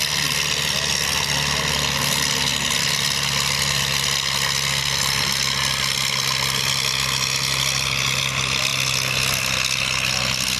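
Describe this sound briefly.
Antique tractor engine running steadily under heavy load as it drags a weight-transfer pulling sled, its note wavering slightly.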